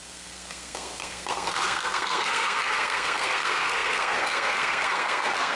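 Audience applauding: the clapping starts about half a second in, builds over the next second, then holds steady.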